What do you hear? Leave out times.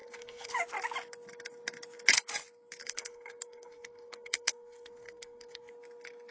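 Small scattered clicks and taps of fingers and a screwdriver working the screws and metal mounting plate of a humidifier's small fan motor.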